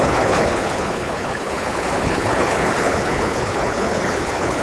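Ocean surf washing against shoreline rocks: a steady rushing of water.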